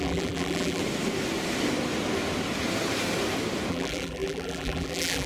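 Heavy storm surf: large waves breaking against a sea wall and surging over it, a loud, continuous rush of crashing water.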